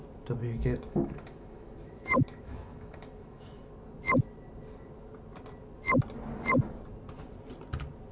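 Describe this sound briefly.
Computer mouse and keyboard clicks.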